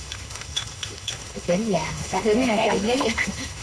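Pork ribs simmering in a thick sauce in an aluminium pan, bubbling with many small sharp pops over a low steady rumble. A woman speaks briefly partway through.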